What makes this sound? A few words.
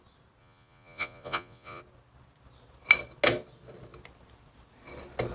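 wrench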